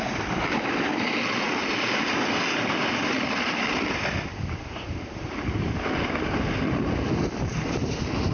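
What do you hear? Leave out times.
Wind buffeting the microphone together with the steady hiss and scrape of a snowboard sliding over packed snow, from a camera carried by a rider on the move.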